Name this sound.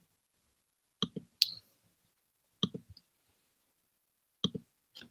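computer mouse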